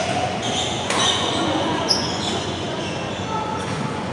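Badminton rally: several sharp racket strikes on the shuttlecock, with short high shoe squeaks on the court floor, echoing in a large hall.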